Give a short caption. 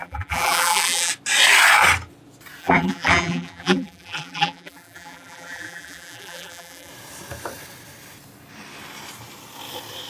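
Workshop handling of wood.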